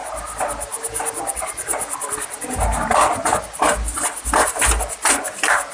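Red coloured pencil scratching on paper as it shades in a small area with quick back-and-forth strokes, louder from about two and a half seconds in.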